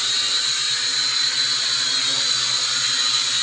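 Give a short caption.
JJRC V686 toy quadcopter hovering, its motors and propellers giving a steady high-pitched whine over a lower buzz, the pitch wavering slightly as it holds position.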